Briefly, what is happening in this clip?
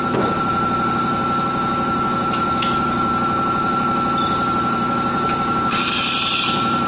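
Steady machine hum with a high whine running throughout.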